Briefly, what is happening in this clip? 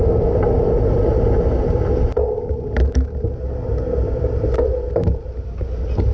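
Steady wind and road noise on the microphone of a camera on a moving bicycle, with a low rumble.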